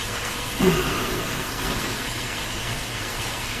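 A pause in a man's talk: steady low background hiss and hum from the recording, with a brief faint hesitation sound in his voice about a second in.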